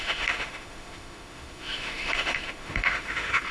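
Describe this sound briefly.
Fishing reel and rod handling noise.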